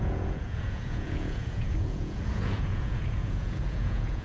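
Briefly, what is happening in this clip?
Wind and road noise from riding a motor scooter in traffic: a heavy, steady rumble.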